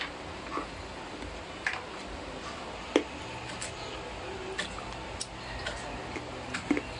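Kitchen knife slicing grilled pork belly on a plastic cutting board: faint, uneven clicks and taps of the blade meeting the board, the sharpest about two and a half seconds in.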